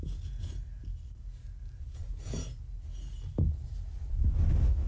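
A hand rubbing and rustling a cloth blanket while picking clumps of shed cat fur off it. There is a sharp knock about three and a half seconds in, and the rustling gets louder near the end.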